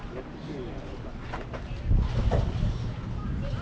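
A pitched baseball popping into a catcher's leather mitt once, near the end, over a low rumble and faint voices.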